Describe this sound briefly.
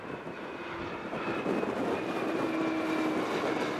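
Jet airliner's engines passing.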